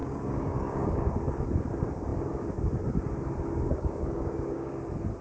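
Distant engine drone: a steady low hum that fades about half a second in, leaving a low rumble.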